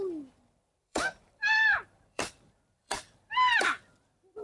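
A katari (curved chopping knife) hacking into a dry fallen branch: about five sharp chops, roughly one a second. Two short high-pitched calls sound between the strokes.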